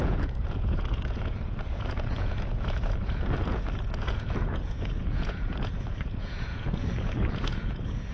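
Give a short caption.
Wind rushing over a GoPro action camera's microphone during a mountain-bike ride, a loud, steady rumble with scattered crackles from the bike and rough ground.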